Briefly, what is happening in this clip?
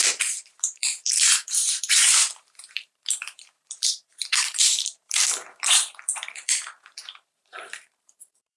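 A knife sawing through a paper-wrapped sandwich, with the wrapping paper crinkling and crackling and the bread crunching, in long runs of strokes broken by short pauses.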